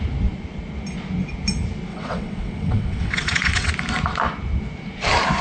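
Small pet bulbul's claws and beak clinking on the rim of a glass mug: a cluster of quick clicks a little past halfway, then a short rustle near the end.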